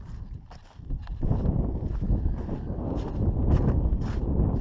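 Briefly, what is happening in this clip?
Footsteps on snow, ice and gravel, with scattered scrapes.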